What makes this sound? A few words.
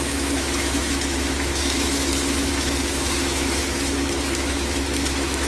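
sizzling batter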